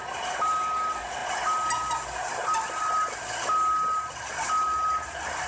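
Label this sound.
backup alarm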